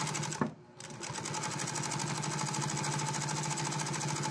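Singer Facilita Master electric sewing machine running fast through a zigzag seam: a rapid, even needle-bar clatter over a steady motor hum. It stops briefly about a second in, then runs on. The stitching goes without hitches, the sign that the timing is right after the bevel gear was replaced.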